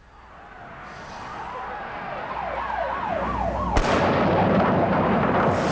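A swelling din with a siren wailing rapidly up and down through it. A sharp bang comes about four seconds in, and the din stays loud after it.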